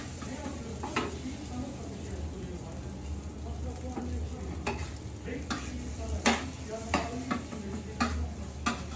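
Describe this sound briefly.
Eggs sizzling on a flat steel griddle, with a metal spatula scraping and tapping on the plate as they are turned and chopped.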